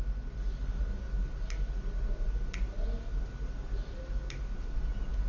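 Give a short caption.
Lock pick working the pin stack of a Fratelli Facchinetti (FF) half euro cylinder lock under tension: a few sharp, small metallic clicks, about four, spaced irregularly.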